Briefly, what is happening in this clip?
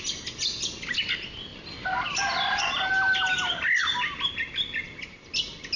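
Birds chirping and twittering.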